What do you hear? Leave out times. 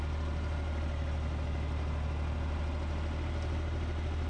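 UTB 445 tractor's four-cylinder diesel engine running steadily at a constant speed, heard from inside the cab, while it drives a rear-mounted rotary tiller through the soil.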